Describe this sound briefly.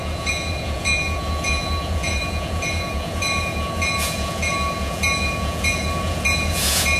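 CSX SD70ACe diesel locomotives approaching and passing, the engines rumbling steadily under a regular clicking from the wheels on the rails. The air horn sounds a chord of several notes in a long, long, short, long pattern, the grade-crossing signal.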